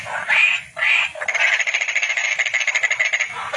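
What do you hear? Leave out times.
Toads calling.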